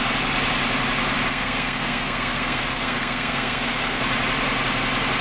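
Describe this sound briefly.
Car engine idling steadily, heard close up in the open engine bay, just after start-up while the idle settles. The exhaust is unrestricted: back pressure at idle reads under 1 psi, within spec.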